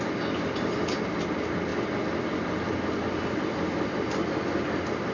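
Steady drone and rumble of a party fishing boat's engines under way, heard inside the cabin, with a few faint clicks over it.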